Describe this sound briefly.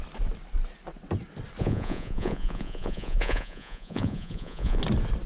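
Irregular knocks, clatter and scraping as a plastic fishing kayak and its wheeled kayak trolley are handled on a concrete boat ramp.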